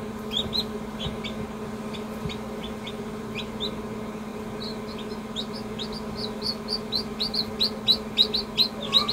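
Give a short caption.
Chick peeping in an incubator.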